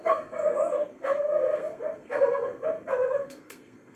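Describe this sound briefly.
A dog barking.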